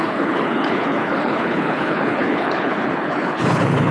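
Steady outdoor background noise, an even rushing haze with no distinct events. It shifts abruptly to a fuller, lower hum near the end.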